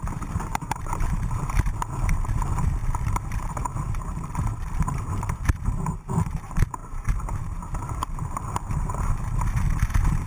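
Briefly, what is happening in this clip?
A mountain bike ridden fast over a rough dirt and gravel trail, heard through a camera mounted on the bike: steady wind rumble on the microphone, with frequent sharp knocks and rattles as the bike hits bumps.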